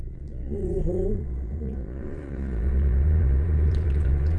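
Car running at low speed, heard inside the cabin: a steady low engine and road rumble that grows louder about halfway through, with a couple of faint voice sounds early on.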